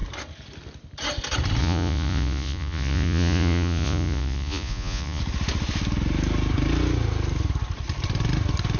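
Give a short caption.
Royal Enfield Himalayan's 411 cc single-cylinder engine thudding at low revs as the bike labours through a steep, rough trail section.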